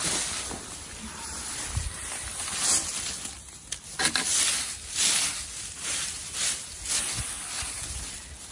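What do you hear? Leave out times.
Dry fallen leaves being raked across soil and scooped into a plastic bag: irregular scraping and crackling rustles, with the plastic bag crinkling as it is handled.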